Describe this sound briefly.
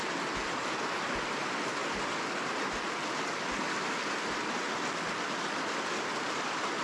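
A river rushing over a shallow, rocky riffle: a steady, even rush of white water.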